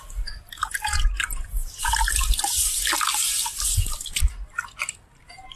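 Hands crushing a lump of brown sand under water in a tub, with sloshing water and gritty crumbling in bursts for about four and a half seconds. Near the end it falls to a few faint drips and pops.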